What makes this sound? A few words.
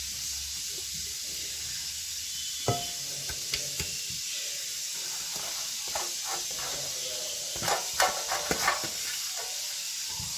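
kitchenware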